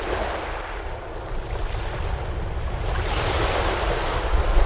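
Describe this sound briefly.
Ocean waves breaking and washing over rocks.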